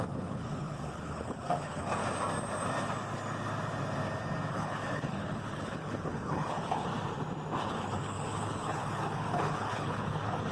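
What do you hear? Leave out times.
Morbark 4600XL Track Cat horizontal grinder running steadily under load as it grinds wood, driven by its 1050 hp Caterpillar C27 diesel engine. Several sharp knocks come through the steady drone.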